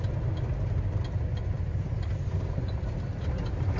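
Steady low rumble of a truck's engine and tyres, heard from inside the cab while it drives along a highway.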